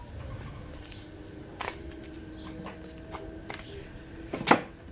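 Footsteps and light knocks on brick paving, then a sharp clack near the end as a metal-framed patio chair takes a person's weight. Faint bird chirps behind.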